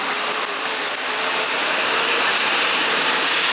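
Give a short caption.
Busy city street ambience: a steady wash of traffic noise with scattered voices of passers-by.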